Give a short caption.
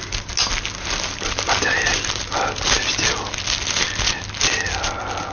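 Clear plastic packaging crinkled and rustled close to the microphone, a continuous dense crackling.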